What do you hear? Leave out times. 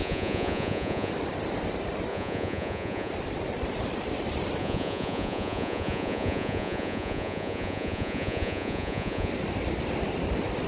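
Steady rush of ocean surf breaking on a sandy beach, with wind on the microphone.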